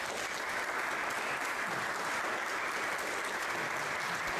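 Audience applauding, the clapping building over the first second and then holding steady.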